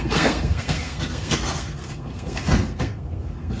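Cardboard shipping box crackling and tearing in short irregular scrapes as a Great Dane chews and pulls at it, with a soft knock a little past halfway.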